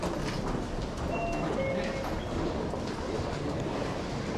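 Busy railway station concourse: a steady low rumble of trains, with many footsteps on a tiled floor. A few brief high tones sound around the middle.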